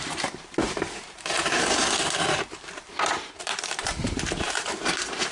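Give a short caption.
Small cardboard parcel being cut open with a box cutter and pulled open by hand: irregular scraping, tearing and crinkling of cardboard and packing tape, with sharp clicks as the box is handled.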